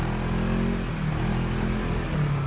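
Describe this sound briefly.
A 2018 Polaris RZR XP 1000 side-by-side's parallel-twin engine, heard from the cab while driving a trail. It revs up and eases off over and over as the throttle is worked.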